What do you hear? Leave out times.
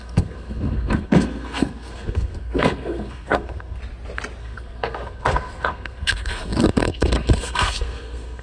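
Plastic engine-bay covers being unclipped and handled by hand: irregular clicks, snaps and scraping.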